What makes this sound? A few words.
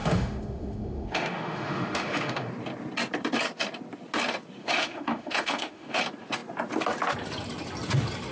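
dripping water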